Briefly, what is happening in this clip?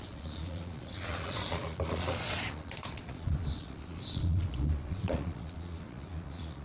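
Handling of a curled-up hedgehog in bare hands: a rustle and a few sharp clicks over a steady low hum, with faint short high chirps scattered throughout.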